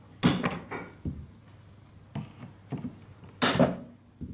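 Hard plastic drill carry case being handled and worked open: a series of separate knocks and clicks, the loudest a cluster near the end.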